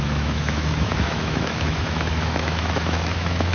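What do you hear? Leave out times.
Heavy rain pouring down, a steady hiss of drops.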